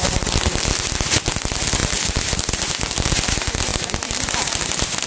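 Firecrackers going off in a dense, continuous crackle of rapid pops, with one louder pop about one and a half seconds in.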